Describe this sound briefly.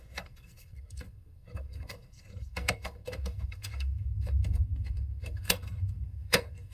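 Scattered light plastic clicks and taps as the Bambu P1P's AP circuit board is pushed and fitted into its plastic housing on the printer frame, over a low rumble of handling noise.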